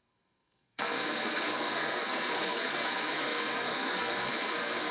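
Pink noise test signal switched on about a second in and played loud and steady through a Diamond Audio Neo 6.5-inch motorcycle speaker in a fairing pod: an even, full-range hiss that reads about 95 dB on the SPL meter.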